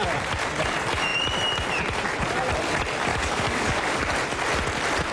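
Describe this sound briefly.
Studio audience applauding steadily, with a couple of brief high tones over it.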